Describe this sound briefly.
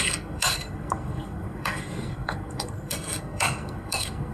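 A metal spoon stirring thick mango chutney in a ceramic bowl, clinking and scraping against the bowl in irregular sharp taps, some much louder than others.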